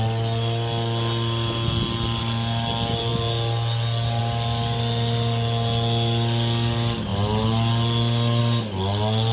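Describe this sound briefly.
A small engine running at a steady speed, its pitch dipping briefly and recovering several times.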